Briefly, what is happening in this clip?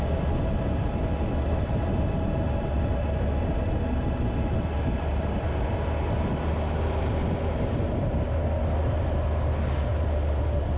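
Motorcycle engine droning steadily at cruising speed, with wind rushing over the microphone.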